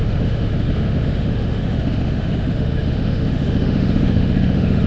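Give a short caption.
2007 Harley-Davidson Dyna Street Bob's air-cooled Twin Cam 96 V-twin running while riding.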